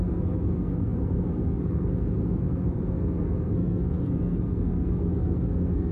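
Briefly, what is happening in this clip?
Airbus A320 cabin noise in flight on approach: a steady drone of the engines and rushing airflow, with a constant low hum running through it.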